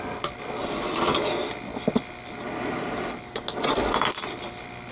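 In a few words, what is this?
sanding stick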